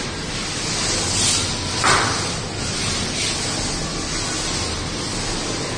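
A blackboard duster wiping chalk off a chalkboard in repeated strokes, a soft swishing hiss that swells and fades with each stroke. A single short, sharp sound about one and a half seconds in.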